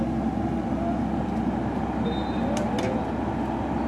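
Komatsu hydraulic excavator's diesel engine running steadily under load as it lifts a mud-bogged off-road buggy on a strap.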